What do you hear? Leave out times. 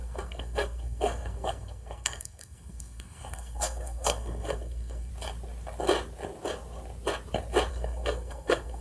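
A person chewing and crunching crispy chocolate desserts close to the microphone: a dense run of small crackles and crunches.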